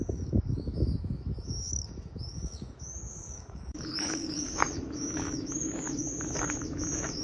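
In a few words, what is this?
bird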